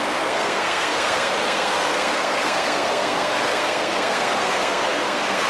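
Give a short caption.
UH-1Y Venom helicopter running on the ground with its rotor turning: a loud, steady rush of its twin T700 turboshaft engines and rotor, with a faint low hum underneath.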